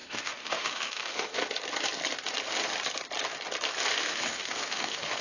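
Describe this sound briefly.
Plastic bags of LEGO pieces crinkling as they are opened, and small plastic bricks clattering as they are tipped out and spread on a surface.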